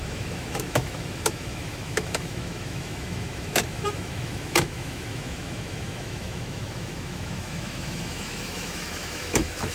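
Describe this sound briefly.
Pickup truck's engine idling.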